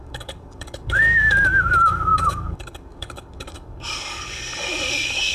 Sound effects > Human sounds and actions
TOONAnml-Blue Snowball Microphone, CU Horse, Gallop, Whinny, Screech to Stop, Human Imitation Nicholas Judy TDC
A horse galloping, whinnying and screeching to a stop. Human imitation.
Blue-brand, Blue-Snowball, gallop, horse, human, imitation, screech, stop, whinny